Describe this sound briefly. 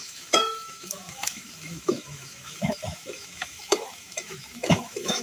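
Metal spatula stirring in a metal cooking pan, with irregular clinks, taps and scrapes against the pan.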